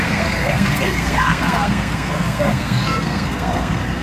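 Fire truck engine running with a steady low drone as the truck passes close by, with scattered voices around it.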